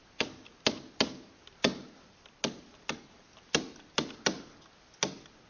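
Stylus tapping on a tablet screen during handwriting: about a dozen faint, sharp clicks at irregular spacing, roughly two a second, one at each pen-down.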